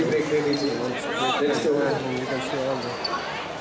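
Several people's voices talking and calling out in a crowded hall, loudest in the first two seconds, with a few sharp knocks or thumps among them.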